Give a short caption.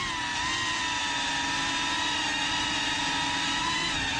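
5-inch FPV quadcopter's electric motors whining steadily at high speed.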